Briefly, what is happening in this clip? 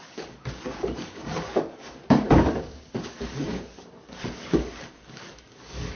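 Cardboard boxes being shifted and handled: rustling and scraping of cardboard with several dull knocks.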